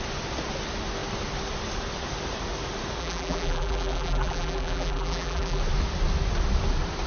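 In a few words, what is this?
rain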